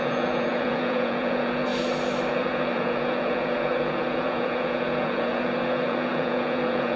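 Electric passenger train with Mark 4 coaches standing at the platform, humming loudly and steadily: a constant drone carrying a low steady tone and a higher one. A short hiss comes about one and a half seconds in.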